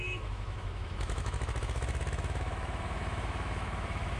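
A farm tractor's diesel engine idling steadily, with an even, regular beat of firing pulses.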